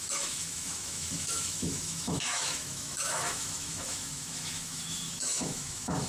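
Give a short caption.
Metal spatula scraping and stirring diced potato, cauliflower and peas through tomato-onion paste in a non-stick pan, about eight uneven scrapes, over a low sizzle as the vegetables cook.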